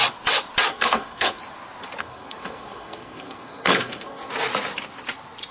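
Cordless drill driving a screw into a 2x4 frame corner, heard as a quick run of sharp clicks over the first second and a half. About four seconds in, one loud knock as the drill is set down on the plywood tabletop, followed by a few lighter clicks.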